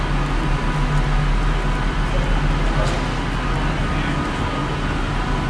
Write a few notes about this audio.
Recording from within Carlisle train station. Loudspeaker announcements, train engines and people talking. Recorded with members of Prism Arts.